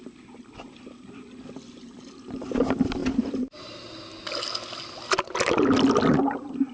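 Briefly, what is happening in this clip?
Muffled underwater sound of a swimming pool picked up by a submerged camera: a steady low hum under frequent clicks and bubbling as swimmers move close by. A few louder rushes of water come through.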